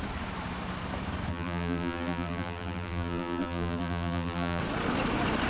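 Motorcycle engine running while the bike works through a broken, rutted stretch of road, its revs rising and falling twice, under a steady rushing noise.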